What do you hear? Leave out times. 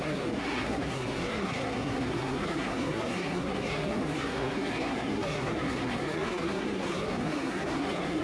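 Freight train of Eas high-sided open wagons rolling past, the wagons' wheels running steadily on the rails.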